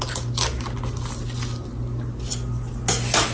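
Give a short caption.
Steel parts of a GM TH400 transmission gear train clinking and knocking as a drum is slid down the shaft and seated on the planet assembly.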